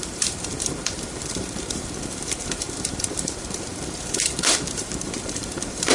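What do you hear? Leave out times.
Wood fire in a fireplace crackling: irregular sharp pops and snaps over a soft low hiss.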